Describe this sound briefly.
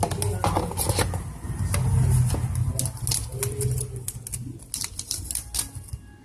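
Handling noise from unboxing a smartphone: irregular clicks, taps and rustles of the phone in its plastic film and of the cardboard box and its accessories being moved about by hand, over a low rumble.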